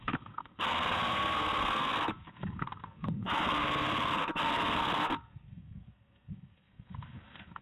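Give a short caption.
Two long full-auto bursts from an airsoft electric gun fired close by.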